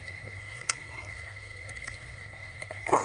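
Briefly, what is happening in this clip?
Balut eating sounds.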